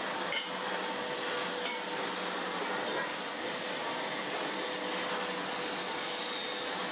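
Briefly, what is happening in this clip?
Metal lathe running as a hand-held cutting tool turns a pressure cooker body, giving a steady dense machining noise with a held whine and a few sharp clicks.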